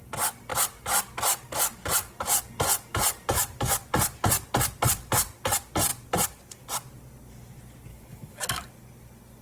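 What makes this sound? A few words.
paintbrush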